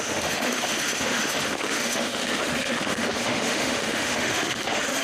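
Mountain bike rolling fast over a rough, rocky trail: a steady rattle of tyres, chain and frame, broken by many quick knocks as the wheels hit rocks and roots.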